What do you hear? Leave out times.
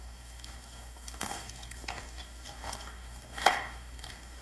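Dog gnawing and chewing a raw lamb leg bone, with irregular sharp clicks and cracks of teeth on bone.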